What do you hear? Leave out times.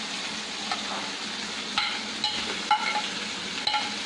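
Chopped onions, garlic and green chillies sizzling as they fry in a metal karahi, with a wooden spatula stirring and knocking against the pan.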